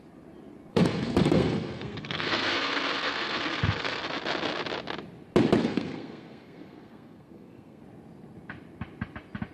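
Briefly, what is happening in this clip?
Fireworks display.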